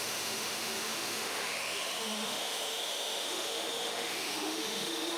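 Electric random orbital sander with a dust-extraction hose running against a plywood box, sanding off excess black paint. Its motor hum is steady, with pitch shifts about one and a half seconds in and again near the end as the pressure on it changes.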